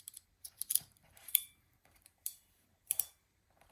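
Hand crimping tool for Deutsch pins clicking as it is worked, a series of irregular sharp clicks as the pins are crimped onto the wires.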